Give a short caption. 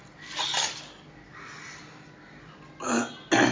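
Fingers scraping and clinking on a stainless steel plate while eating by hand.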